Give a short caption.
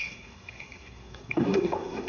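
Metal hand tools clinking and knocking as a pipe wrench is fitted around a Kohler engine's spin-on oil filter: a series of irregular sharp clicks and clanks.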